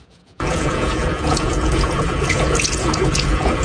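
Water running from a tap into a sink, a steady rushing splash that starts suddenly about half a second in, as a cat drinks from the stream.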